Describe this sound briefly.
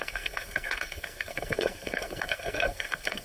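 Underwater sound picked up by a camera submerged in a crab net: a dense, continuous crackle of small clicks and pops over a muffled rushing hiss of water.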